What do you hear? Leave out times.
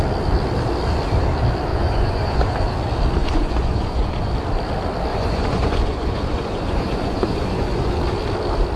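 Mountain bike rolling fast down a wet gravel forest trail.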